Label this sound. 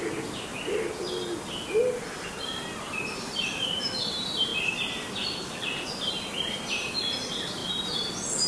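pigeon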